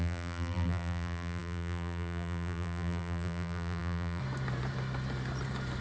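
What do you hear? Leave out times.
Diesel engine of earthmoving equipment running steadily with an even low hum, with a few brief louder knocks.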